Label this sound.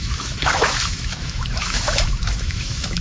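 water splashing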